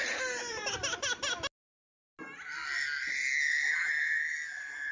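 A baby screaming and crying in high, wavering cries; the sound cuts out completely for a moment, then one long, high-pitched scream is held steady for nearly three seconds.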